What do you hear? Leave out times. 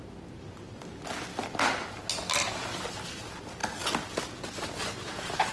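Plastic packaging crinkling and tearing as a Priority Mail mailer is pulled open and bubble wrap is cut with a knife, with irregular sharp snaps and crackles.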